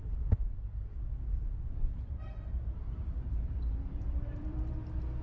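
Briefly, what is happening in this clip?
Background vehicle and workshop noise: a steady low rumble.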